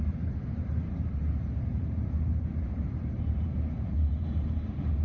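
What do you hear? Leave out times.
Steady low rumble of wind buffeting the microphone over the flowing floodwater of the river, with no sudden events.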